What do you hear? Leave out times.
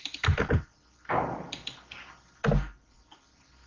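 Computer keyboard keys pressed in short clusters of a few clicks with pauses between, while lines of code are copied and pasted.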